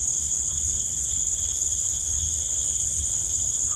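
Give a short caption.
Steady, high-pitched chorus of insects, an unbroken drone of a few even tones, with a faint low rumble underneath.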